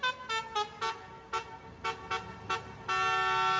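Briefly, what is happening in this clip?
A lorry's multi-note telolet air horn playing a tune.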